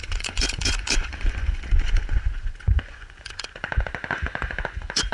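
Paintball markers firing rapid strings of sharp pops, several shots a second, with the player's own marker close by. A low rumble runs under the shots in the first seconds.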